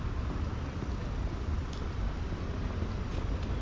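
Steady low rumble of city outdoor ambience with traffic noise.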